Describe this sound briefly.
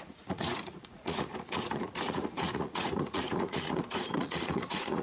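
Ratcheting screwdriver clicking as it drives the door-trim screws inside the pull-handle recess of a Range Rover Evoque front door.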